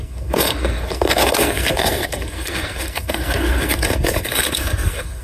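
A small cardboard box of loose T-bolts and nuts being opened by hand: cardboard flaps rustling and the metal hardware clinking inside, with a sharp click a little under half a second in and a run of small clicks and knocks after.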